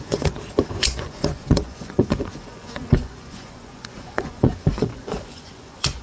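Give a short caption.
Steel gears and parts of an old hand drill being fitted into its metal housing.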